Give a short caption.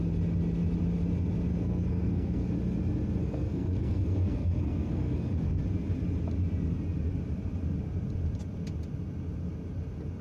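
Car engine and road noise heard from inside the cabin while driving slowly on a snow-covered road.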